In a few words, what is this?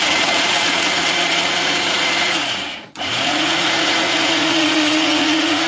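mixer grinder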